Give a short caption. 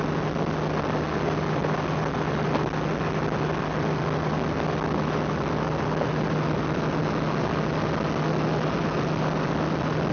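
Car engine running at a steady speed while driving, heard from inside the cabin along with tyre and road noise.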